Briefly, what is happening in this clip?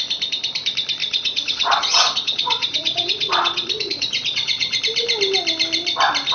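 A lovebird's 'ngekek panjang': one long, unbroken, rapid high-pitched chattering trill that runs on without a pause.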